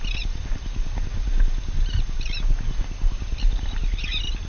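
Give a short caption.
Wind buffeting the microphone in a steady low rumble, with short high chirping calls of seabirds coming in small clusters throughout.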